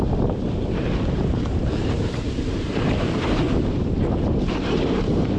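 Wind rushing over an action camera's microphone as a snowboarder rides downhill, mixed with the hiss of the snowboard sliding and scraping over the snow, which swells and eases every second or two with the turns.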